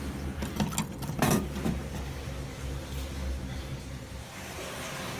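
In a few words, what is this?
metal ladder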